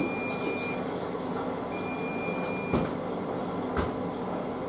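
Kitchen room tone: a steady low hum with a faint high whine that comes and goes, and two short knocks about a second apart near the end.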